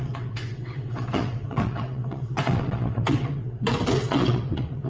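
An Instant Pot lid being pushed and twisted onto the hot pot through a kitchen towel, scraping and clicking against the rim in a string of short strokes as it resists seating.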